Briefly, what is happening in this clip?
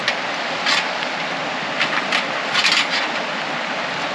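Disposable barbecue burning, its paper wrapper and charcoal catching, with scattered small crackles and pops over a steady hiss.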